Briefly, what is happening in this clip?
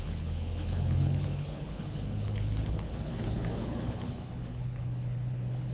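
A motor vehicle engine running nearby gives a low, steady hum that shifts in pitch. Over it come a few faint crinkles and clicks from a foil packet of vape cotton being torn open and handled.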